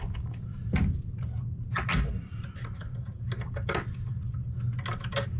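A few sharp clicks and knocks from gloved hands working the fence wire and netting where the fence meets the house wall, over a steady low hum. One click comes about a second in, two close together about two seconds in, and one near four seconds.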